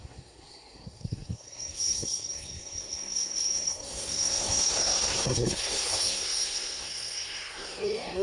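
70 mm 10-blade electric ducted fan of an RC jet running up to full throttle for the takeoff run: a high-pitched whine that steps up in pitch about one and a half seconds in and grows louder, peaking about halfway through and easing slightly as the jet lifts off.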